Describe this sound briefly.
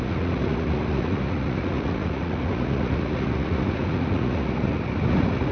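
Motorcycle at steady cruising speed: wind rushing over the microphone with the engine's even low hum underneath.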